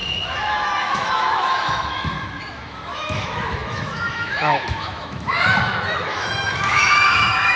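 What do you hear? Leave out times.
Volleyball rally in an echoing gym: the ball is struck with a few sharp smacks.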